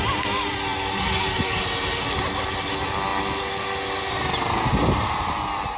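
Electric RC helicopter (YuXiang F06) idling on the ground with its rotors spinning: a steady motor whine and rotor whir. There is a thump right at the start. Near the end the pitch sags and the sound fades as the rotor slows.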